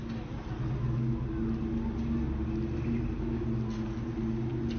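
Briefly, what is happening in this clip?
Street sound: a steady low engine drone from vehicles, swelling and easing, with people's voices.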